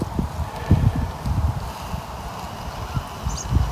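Soft, irregular low thumps and rustling from hands working a pressure-gauge soil penetrometer as it is pushed into the ground, the strongest about a second in and near the end.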